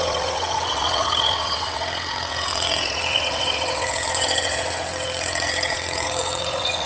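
Tractor engine running steadily, a low continuous drone.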